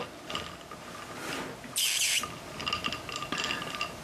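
Small plastic LOL Surprise pet toy squeezed under water: air escaping from it makes squeaky, chirpy sounds, like tweeting. A short hissing burst about two seconds in, followed by a run of quick squeaks.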